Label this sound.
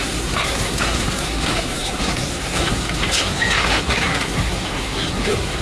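urination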